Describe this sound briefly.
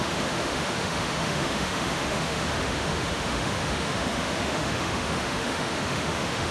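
Steady rushing of river water spilling over a low-head dam spillway and churning in the whitewater below.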